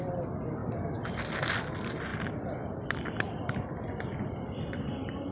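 A cat crunching dry kibble: a run of sharp crunches and clicks that starts about a second in, over steady low background noise.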